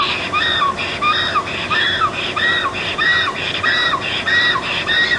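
Black storks giving their greeting call at the nest: a long, steady series of whistled calls, about two a second, each bending down in pitch.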